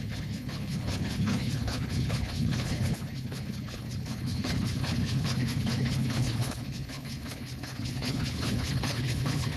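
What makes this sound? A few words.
stationary engine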